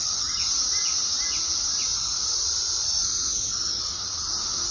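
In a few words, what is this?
cicadas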